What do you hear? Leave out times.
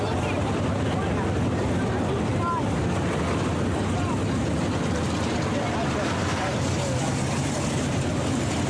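A field of dirt-track modified race cars' V8 engines running together, a loud, steady drone with no big rise or fall.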